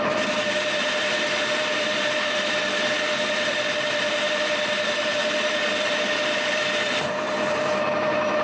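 Metal lathe turning a steel bar while a carbide tool takes a cut: a steady hiss of cutting over a held tone from the running lathe. About seven seconds in the cutting hiss drops away and the lathe runs on.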